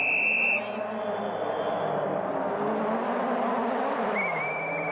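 Toyota Yaris WRC rally car's turbocharged four-cylinder engine approaching while still out of sight. Its pitch rises and falls with throttle and drops about four seconds in. A high steady whistle-like tone sounds during the first second and again near the end.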